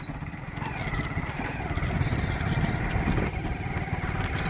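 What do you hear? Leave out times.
Two-wheeler's small petrol engine running steadily while being ridden.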